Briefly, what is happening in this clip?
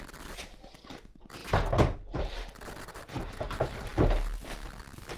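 A large aluminium-framed, plywood-topped bench being turned over and set down on trestles: a series of wooden thunks and knocks with scraping and handling noise.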